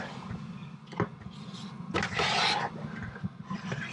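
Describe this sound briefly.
A few faint clicks and knocks.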